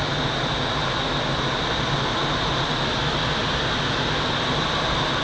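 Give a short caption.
Steady rush of air streaming past the cockpit of a Twin Astir two-seat glider in unpowered flight, descending on approach to land.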